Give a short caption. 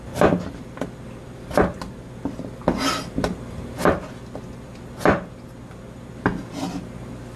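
Kitchen knife chopping through a large cucumber onto a white plastic cutting board.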